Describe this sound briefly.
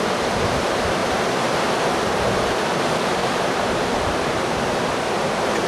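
Ocean surf breaking steadily, the first swell building ahead of a hurricane.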